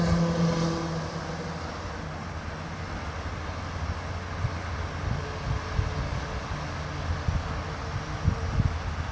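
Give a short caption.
Wind buffeting the microphone in uneven low gusts over a steady hiss of distant road traffic.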